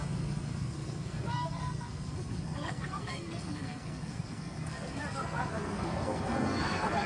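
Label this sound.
vehicle engine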